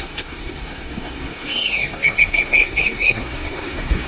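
A small bird calling: a slurred, falling whistle, then a quick run of about six short whistled notes. Another arched whistle comes near the end. A steady low rumble of outdoor background noise runs underneath.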